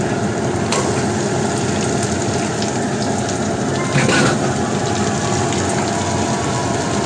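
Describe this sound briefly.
Chopped garlic frying in hot oil in a wok.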